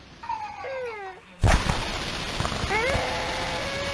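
Cat meowing: a short falling meow about a second in, then a sudden thump, and a longer drawn-out meow near the end over a steady hiss.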